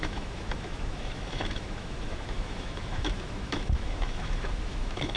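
Hand rummaging through a soft cooler bag of cloth and plastic bottles: scattered rustles and light knocks over a low, steady rumble.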